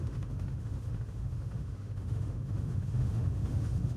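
Steady low rumble of a car's engine and tyres, heard from inside the cabin, as it drives along a rough dirt track with snow on it.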